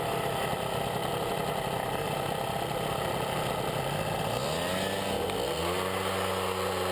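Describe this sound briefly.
Motorbike engine running at low speed.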